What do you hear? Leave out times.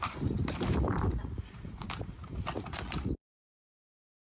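A horse's hooves stepping on gravel, irregular hoof falls as it walks up to a trailer ramp, over a low rumble.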